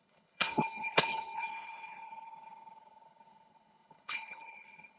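Chrome desk bell (tap bell) struck three times: two strikes about half a second apart, then a lighter one about three seconds later, each ringing on and slowly fading. It is rung as a train's departure signal.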